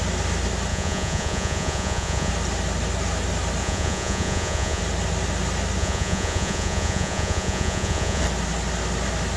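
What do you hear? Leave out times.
Steady low rumbling background noise, unchanging throughout, with no distinct events.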